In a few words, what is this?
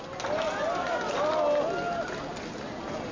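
crowd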